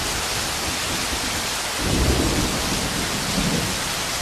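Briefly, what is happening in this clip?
Heavy downpour: a steady, dense hiss of rain.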